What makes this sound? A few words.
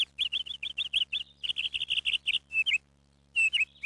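bird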